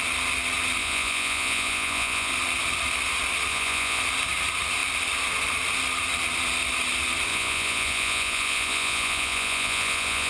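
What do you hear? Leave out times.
Gyroplane engine and propeller running steadily, heard from onboard with rushing wind over the microphone.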